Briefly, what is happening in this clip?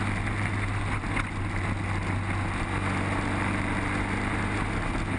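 Briggs & Stratton single-cylinder four-stroke kart engine running at racing speed, heard onboard, its note rising and falling as the kart accelerates and brakes through the corners.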